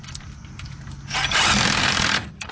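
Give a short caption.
Metal clicks and scrapes of bolts and a socket being worked into the rear U-joint flange of a Ford F250 driveshaft.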